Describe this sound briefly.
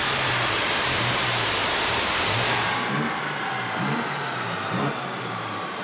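Twin-turbo Nissan 300ZX's V6 on a chassis dyno, revved in repeated short blips over a loud steady rushing noise.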